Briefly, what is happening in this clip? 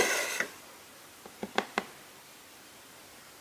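Silk embroidery thread being pulled through cross-stitch fabric.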